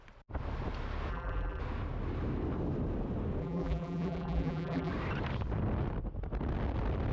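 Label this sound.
wind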